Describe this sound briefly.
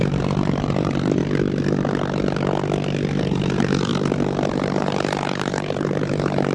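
V-1 buzz bomb pulse jet (Argus As 014) running with its loud, steady buzzing drone.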